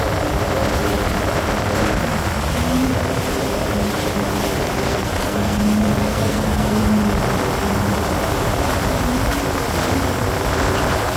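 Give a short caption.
Jet ski engine running out on the sea, its pitch rising and falling with the throttle, over rushing wind and water noise.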